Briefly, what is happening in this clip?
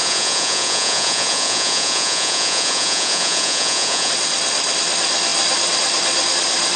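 Hilti DD 350 diamond core drill running steadily, its 122 mm wet core bit cutting into reinforced concrete, with the water vacuum extracting the cooling water at the collection ring.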